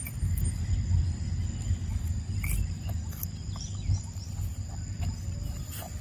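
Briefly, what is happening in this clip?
Insects buzzing steadily at two high pitches over a continuous low rumble, with scattered small clicks and rustles.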